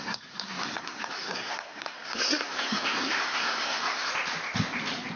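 Audience applause in a hall: a few scattered claps at first, building about halfway through into steady applause from many hands, then dying away near the end.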